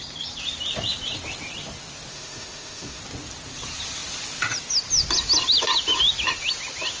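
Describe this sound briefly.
Black chickpeas frying and sizzling in oil in a frying pan, stirred now and then with a spatula scraping and knocking against the pan. A bird calls several times, each call a quick run of high notes falling in pitch.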